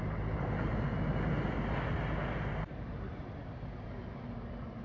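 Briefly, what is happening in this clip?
Boat diesel engines running.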